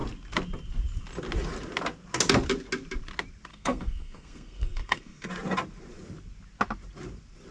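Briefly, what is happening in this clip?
Irregular knocks, clatters and thumps of someone shifting around and handling gear in a small fishing boat.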